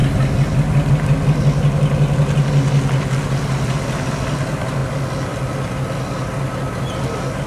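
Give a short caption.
Engine of a pre-war two-door sedan running at low speed with a steady pulse as the car drives slowly past and away.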